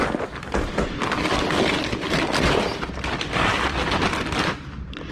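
Plastic poly mailer bag crinkling and crackling as it is torn open and a small boxed item is pulled out of it, with the crinkling fading near the end.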